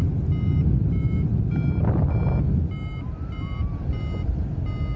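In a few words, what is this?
variometer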